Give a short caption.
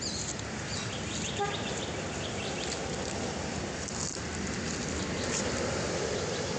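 Outdoor ambience.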